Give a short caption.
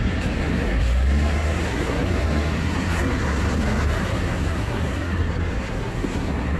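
Road traffic noise: a steady low rumble of passing cars.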